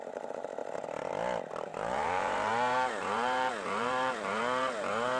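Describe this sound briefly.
Stihl MS 381 two-stroke chainsaw ripping lengthwise through a timber beam.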